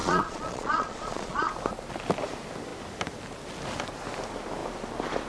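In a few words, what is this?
bird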